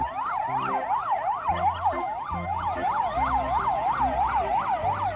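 Police siren in a fast yelp, its pitch rising and falling about three times a second.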